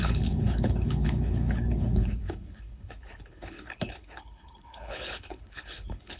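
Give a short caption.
A person chewing and smacking on hand-fed mouthfuls of biryani rice and camel meat, with small wet clicks and crunches.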